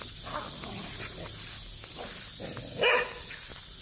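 Dogs play-wrestling, with one short bark about three seconds in and a fainter call about half a second in.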